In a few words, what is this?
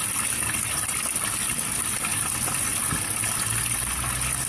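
trickling water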